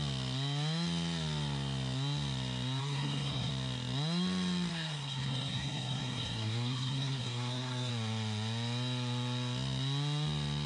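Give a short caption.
Chainsaw cutting wood, its pitch repeatedly dipping and recovering as the chain loads up in the cut.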